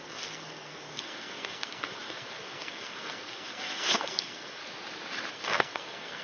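Handling noises of setting up a tarp camp: a few sharp knocks and clicks, the loudest about three and a half seconds in and another about five and a half seconds in, over a steady hiss.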